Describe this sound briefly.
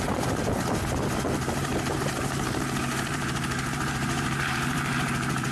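Helicopter running in flight with a steady low hum.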